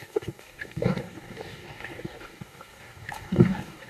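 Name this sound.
water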